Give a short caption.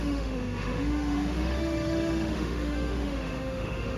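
A Manitou MVT 1332 SL telehandler's diesel engine running under hydraulic load as the boom lowers the bucket. A whining note wanders up and down in pitch.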